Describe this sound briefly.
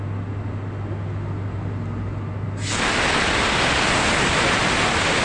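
Compressed air hissing loudly at the air compressor's hose fitting as the air stapler's line is connected.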